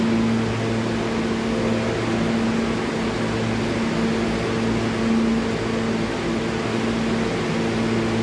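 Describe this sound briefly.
Parked R68 subway car humming steadily while it stands at the platform, its onboard electrical and ventilation equipment running.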